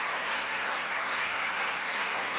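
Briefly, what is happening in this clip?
Concert audience applauding a piano recital.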